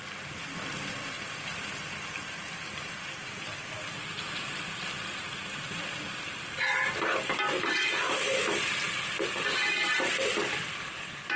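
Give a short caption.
Sliced onions and green chillies sizzling steadily in hot oil in a metal pot as they are lightly browned.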